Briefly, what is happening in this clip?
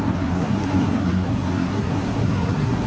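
Intercity bus engine and road noise heard inside the moving bus cabin: a steady, unchanging low drone at cruising speed.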